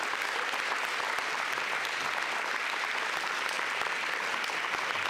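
Wedding guests applauding steadily, a dense even clapping.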